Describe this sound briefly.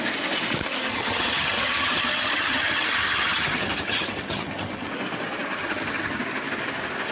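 LEGO 9-volt train motor and wheels whirring on plastic track as the subway train circles its loop.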